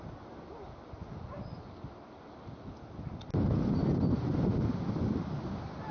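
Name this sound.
wind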